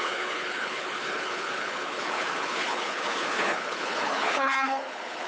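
UD Quester tractor unit's diesel engine pulling a heavy load up a grade, with tyre and road noise. About four seconds in there is one short, loud horn blast.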